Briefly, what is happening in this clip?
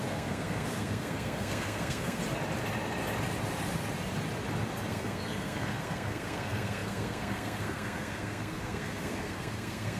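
Canadian National freight train rolling past.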